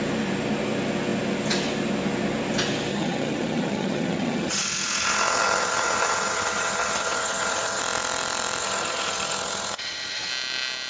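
AC TIG welding arc on aluminum, buzzing loudly. It starts suddenly about four and a half seconds in, after a steady low hum, and drops abruptly to a quieter buzz about nine and a half seconds in. The amperage is varied with a hand-held TIG Button rather than a foot pedal.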